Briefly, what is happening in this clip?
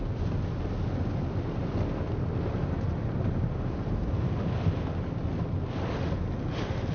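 Tornado-driven high winds and heavy rain lashing a car, heard from inside: a loud, steady rushing noise that surges now and then.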